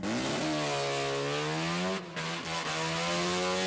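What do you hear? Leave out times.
Naturally aspirated 13B two-rotor rotary engine in a Suzuki Carry kei truck, revving hard while the truck is driven sideways around the track.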